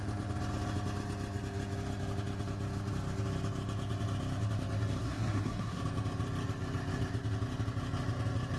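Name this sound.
snowmobile engine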